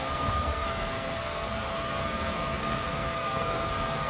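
Fuel station diesel dispenser running: a steady mechanical hum over a low rumble, with two faint steady whining tones that come in about half a second in.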